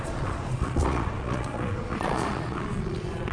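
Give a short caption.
Tennis balls struck by racquets during a volley rally in an indoor tennis hall: sharp pops.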